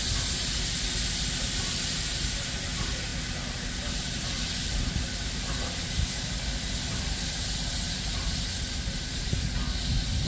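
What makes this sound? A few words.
steam locomotive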